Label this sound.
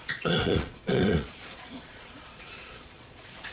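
cutlery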